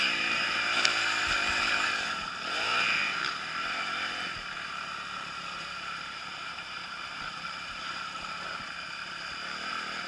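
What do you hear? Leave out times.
Kawasaki KX250F's single-cylinder four-stroke engine revving up and falling back repeatedly as the motocross bike is ridden over a dirt track, heard from the rider's helmet camera.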